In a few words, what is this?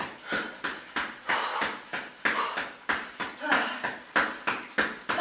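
footsteps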